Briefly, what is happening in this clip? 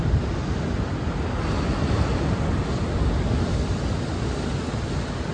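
Wind buffeting the microphone on the open deck of a ship under way at sea: a steady rushing noise with a heavy low rumble.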